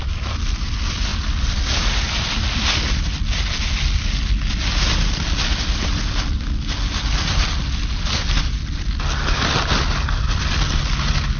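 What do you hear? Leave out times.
Thin plastic food bag crinkling and rustling as it is handled and squeezed.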